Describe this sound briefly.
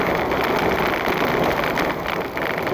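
A vehicle driving at about 25 km/h over a rough, rutted dirt road, heard from a dashcam inside the cab: steady running and tyre noise full of small knocks and rattles from the bumps.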